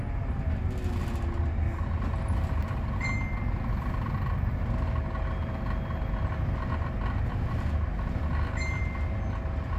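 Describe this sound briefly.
Scania DC09 five-cylinder diesel engine of an articulated city bus running at a standstill, heard from inside the passenger cabin as a steady low rumble.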